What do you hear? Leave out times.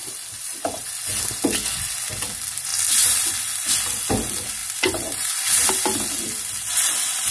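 Tomato, garlic and spice sauce sizzling and frying in oil in a glazed clay pan.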